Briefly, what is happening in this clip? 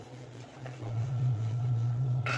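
Washing up at a sink: an aluminium pressure-cooker lid being scrubbed and handled, with repeated metal clanks and knocks of the lid and utensils.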